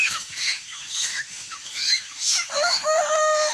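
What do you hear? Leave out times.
A crowd of broiler chickens squawking and flapping their wings as they are tipped from baskets into plastic crates.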